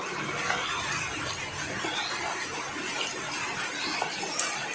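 A hand squishing and kneading marinated chicken pieces with corn flour and rice flour in a bowl, a soft wet squelching with small irregular scrapes.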